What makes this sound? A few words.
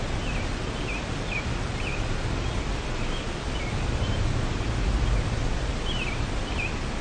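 bird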